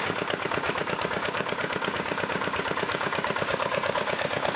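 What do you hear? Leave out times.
A small engine running steadily with a rapid, even pulsing beat, with a few sharp knocks standing out from it.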